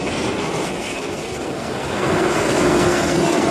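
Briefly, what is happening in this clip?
Airbus A330 twin-engine jet airliner passing low overhead on landing approach.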